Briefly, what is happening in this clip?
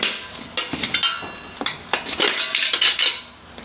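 Steel tire spoons clinking and scraping against a dirt bike's spoked rear rim while prying the tire bead over the rim edge: irregular clinks and clicks, some ringing briefly.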